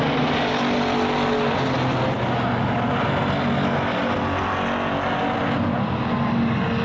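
A pack of WISSOTA Street Stock race cars with V8 engines running hard together at racing speed, making a loud, steady engine noise.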